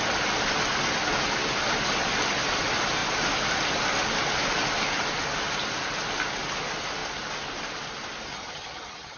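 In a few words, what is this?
rain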